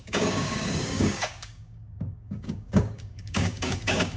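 Cordless drill driving a thread tap into aluminum through a fiberglass deck: the motor runs steadily with a faint whine for about a second and a half, then comes in short, stop-start bursts as the tap is worked in and out.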